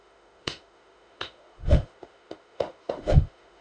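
A person fidgeting on a couch: about seven short sharp clicks and dull thumps at irregular intervals, with near silence between.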